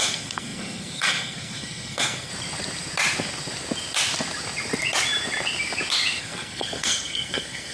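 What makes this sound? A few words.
clicks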